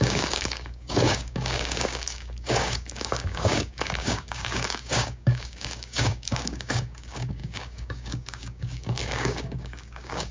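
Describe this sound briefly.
Thick pink slime packed with foam beads being squished and pressed flat by hand, giving a stream of sticky crackles and pops.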